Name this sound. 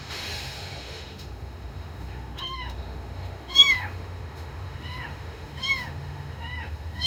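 kitten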